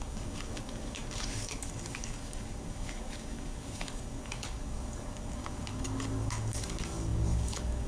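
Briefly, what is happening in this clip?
Tarot cards being picked up, slid and flipped over on a cloth-covered table.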